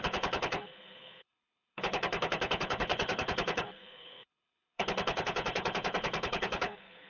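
Automatic gunfire in three long bursts of about two seconds each, at roughly ten rounds a second. Each burst ends in a brief fainter, duller tail, then cuts off suddenly.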